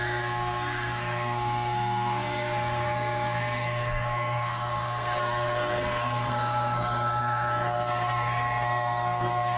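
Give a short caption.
Corded electric dog grooming clippers running with a steady buzzing hum while trimming a miniature schnauzer's coat.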